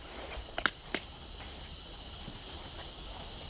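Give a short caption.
Steady high-pitched chorus of insects in summer woodland.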